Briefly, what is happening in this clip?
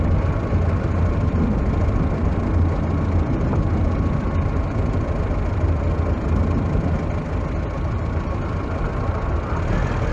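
A vehicle driving, heard from on board.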